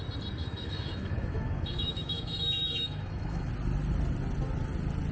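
Steady low rumble of wind and engine while riding a motorbike through traffic, with two short, high-pitched horn beeps, the first just after the start and the second about one and a half seconds in.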